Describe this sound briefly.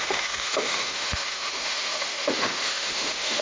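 Chicken pieces frying in hot oil with browned onions in an aluminium pot, a steady sizzle, while a ladle stirs them, scraping and knocking against the pot now and then.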